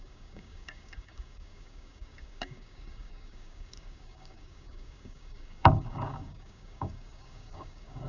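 Underwater camera audio: scattered faint clicks and ticks, with one sharp knock about five and a half seconds in followed by a short low rumble, and a smaller knock about a second later.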